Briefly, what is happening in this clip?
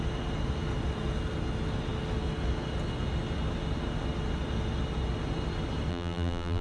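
Combine harvester engine and threshing machinery running at a steady drone, with a few steady whining tones over a low rumble. A tractor is driving alongside.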